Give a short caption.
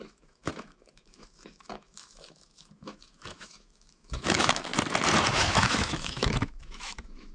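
Close-up eating sounds: fries being chewed and munched, with small crunches and clicks, and three louder rustling bursts as the paper fry bag and wrapper are handled.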